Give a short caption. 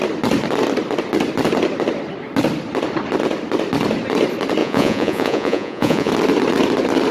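Fireworks display.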